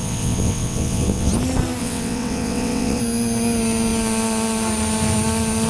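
Talon tricopter's electric motors and propellers whining. About a second in, the pitch rises quickly as the throttle comes up and it lifts off from the grass, then holds a steady whine.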